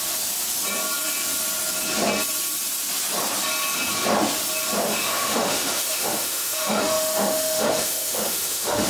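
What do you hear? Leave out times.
Baldwin steam locomotive hissing steam, with a steady whistling tone over the hiss for most of the time.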